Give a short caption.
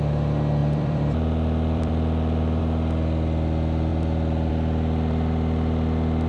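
Piston engine and propeller of a Rutan Long-EZ canard pusher droning steadily in cruise flight, heard from the cockpit.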